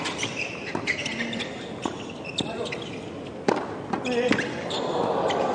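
Tennis rackets striking the ball in a fast doubles rally, sharp pops about once a second with a few ball bounces on the hard court. Crowd noise swells near the end as the point is won with a volley.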